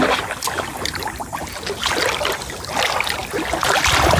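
Shallow pond water sloshing and splashing softly as people wade knee-deep and handle a fishing net. It gets louder near the end with the splashes of wading steps.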